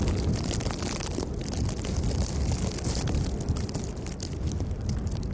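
Blizzard wind buffeting the microphone: a steady low rumble with scattered light ticks, easing slightly near the end.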